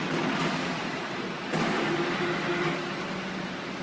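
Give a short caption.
NC plate bending machine running as its Y-axis travels.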